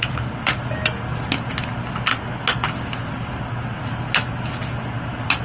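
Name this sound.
goggle lens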